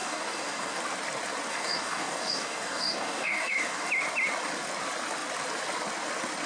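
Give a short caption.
Flowing water giving a steady rushing.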